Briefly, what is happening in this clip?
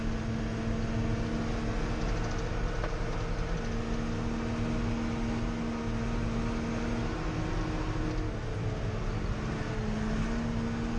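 John Deere tractor's diesel engine running steadily while driving, heard from inside the closed cab: a loud, even drone whose pitch shifts slightly up and down a few times as the engine speed changes.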